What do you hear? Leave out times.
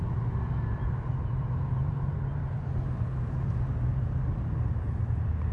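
Outboard motors of passing center-console boats running at a steady drone, with wind buffeting the microphone.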